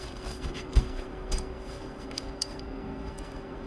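A stack of paper envelopes being handled: light rustling and crinkling, with a few sharp taps and knocks, the strongest right at the start and about a second in.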